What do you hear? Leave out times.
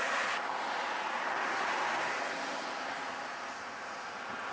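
Road traffic.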